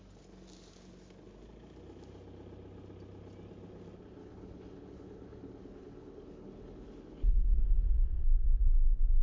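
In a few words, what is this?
car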